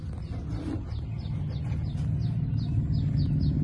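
A bird chirping in a quick run of short, falling notes, about four a second, growing stronger from about one and a half seconds in, over a steady low rumble.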